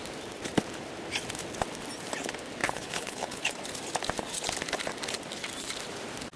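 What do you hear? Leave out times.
Burning birdhouse crackling: a steady hiss with many sharp, irregular pops and snaps.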